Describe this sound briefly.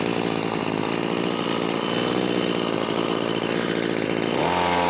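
Ryobi CS26 string trimmer's small two-stroke engine running at high revs while the carburettor's high-speed mixture screw is turned left and right to find the best setting.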